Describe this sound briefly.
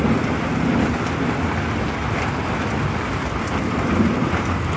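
Steady rain falling, with scattered sharp ticks of drops.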